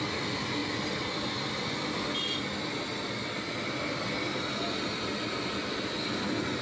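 Hose-fed gas blowtorch burning steadily with a loud, even rushing noise as it singes the skin of a hanging rooster carcass.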